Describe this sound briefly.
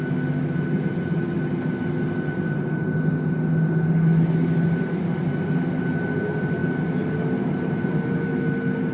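Cabin sound of a Boeing 737-800's CFM56 jet engines at taxi.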